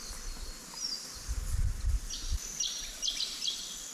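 Small birds chirping in quick series of short high notes, mostly in the second half. A low rumble swells and fades about one and a half to two and a half seconds in.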